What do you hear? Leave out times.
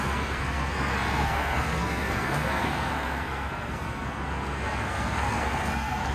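Road traffic.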